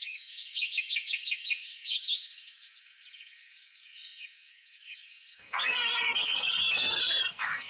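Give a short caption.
Birds chirping steadily.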